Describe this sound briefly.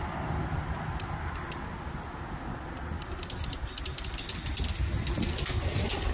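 Wind on the microphone and tyre rumble from an e-bike riding along a paved trail and into a concrete underpass.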